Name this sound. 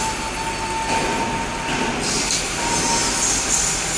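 crane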